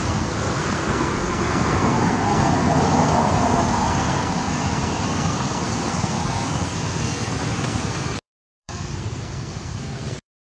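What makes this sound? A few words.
traffic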